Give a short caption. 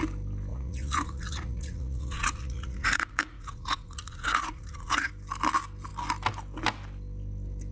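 Freezer frost being bitten and chewed close to the microphone.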